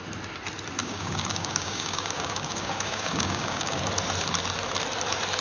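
N gauge model train, a KiHa 81/82-series diesel express set, running along its track and passing close by. Its wheels click rapidly on the rails over a steady running noise, growing louder about a second in.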